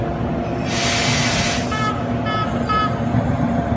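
Railcar engine idling steadily. About a second in comes a sharp hiss of released air, then three short high beeps half a second apart.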